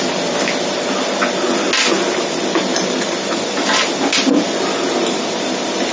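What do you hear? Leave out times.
Cutlery clinking against a dish while eating: a few light, scattered clinks.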